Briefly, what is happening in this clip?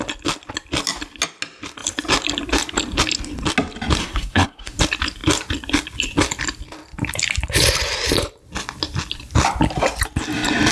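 Close-miked eating: a person crunching and chewing whole green chili kimchi peppers, with a few longer slurps of noodle soup from a spoon.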